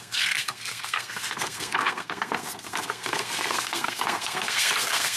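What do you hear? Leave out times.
Sketchbook paper rustling and crinkling as a page is turned over by hand.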